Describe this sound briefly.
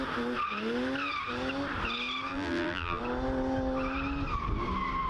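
BMW E36 M3's S50B30 straight-six engine revving up and down repeatedly while the car drifts, tyres squealing.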